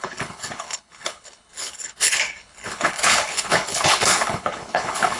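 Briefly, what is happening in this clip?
Plastic wrapping and cardboard packaging crinkling, crunching and tearing in irregular bursts as a new replacement water filter cartridge is unwrapped by hand.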